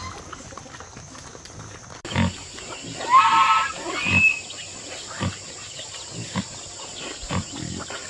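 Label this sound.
pig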